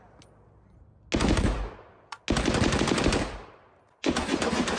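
Rapid-fire gunshots in three bursts, each a quick string of shots. The first is short, the second longer and ringing away, and the third starts near the end and is still going.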